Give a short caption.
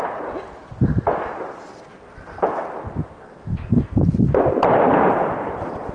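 Distant gunfire.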